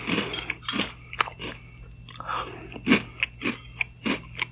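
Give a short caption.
Close-up chewing of crunchy chocolate cereal balls in milk, with irregular crunches, and a metal fork now and then clicking against the bowl.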